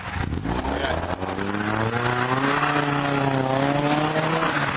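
A car driving past under acceleration: its engine note climbs and holds, then drops as it goes by about four and a half seconds in. The sound cuts in suddenly just after the start.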